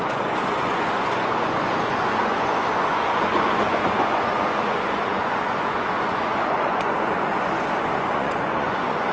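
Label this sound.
road traffic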